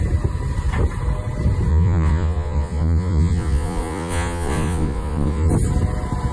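Side-loading garbage truck on an Iveco Stralis chassis running while its hydraulic side arm lifts a wheelie bin and tips it into the hopper, with several clunks and rattles from the arm and bin.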